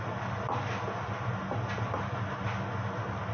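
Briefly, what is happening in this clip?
A spatula stirring batter in a ceramic bowl, with about six sharp knocks of the spatula against the bowl spread through the stirring, over a steady low hum.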